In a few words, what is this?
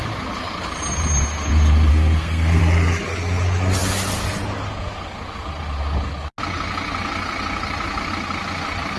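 truck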